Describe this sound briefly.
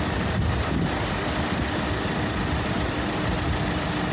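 Low, steady rumble of road vehicles idling.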